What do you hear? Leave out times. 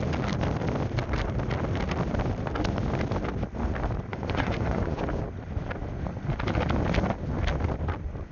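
Stiff wind buffeting the microphone.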